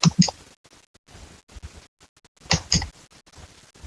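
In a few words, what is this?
computer mouse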